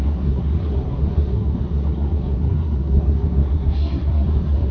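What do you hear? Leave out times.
Engine and road rumble heard from inside a vehicle's cabin while driving on the highway: a steady low rumble with a constant hum.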